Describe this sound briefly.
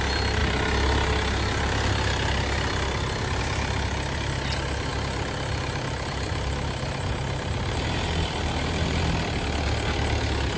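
Diesel engine of an Isuzu Elf 4x4 motorhome running at low speed as the van moves slowly over a rough dirt track; a steady low rumble.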